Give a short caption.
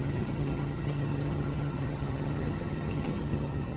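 Metra bilevel commuter coaches rolling past close by, a steady noise of steel wheels running on the rails.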